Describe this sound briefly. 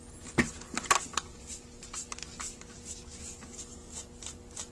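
Irregular small metal clicks, ticks and short scrapes of a screwdriver and loose parts against a Carter WA-1 carburetor's cast body as it is taken apart, over a steady low hum.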